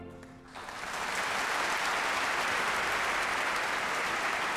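Concert-hall audience applauding. The orchestra's final chord dies away at first, and the clapping breaks out within the first second and holds steady.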